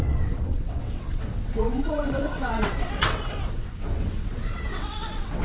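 Goats bleating, several wavering calls from the herd about one and a half seconds in and again near the end. A single loud knock right at the start.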